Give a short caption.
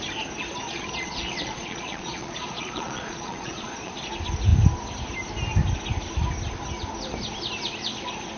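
Bush ambience.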